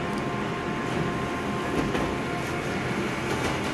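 Konica Minolta colour multifunction copier running while it prints a full-colour copy: a steady mechanical hum with a faint whine, and a few light clicks about two seconds in and near the end.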